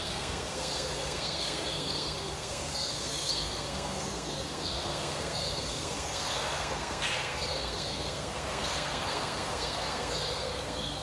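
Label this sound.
bird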